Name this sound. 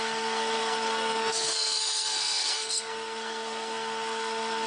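table saw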